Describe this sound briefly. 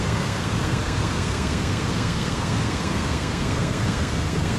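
River water rushing over rocks: a loud, steady, even roar of flowing water that does not change.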